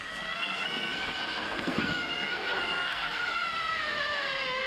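Electric mountain bike's motor whining under way, its pitch slowly falling for most of the time, then rising again near the end, over the rush of tyres on a dirt trail.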